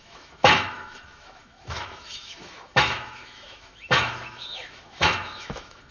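A steel pull-up rig clanking five times, about once a second, one hit per rep of chest-to-bar pull-ups done in a weighted vest, each hit ringing briefly.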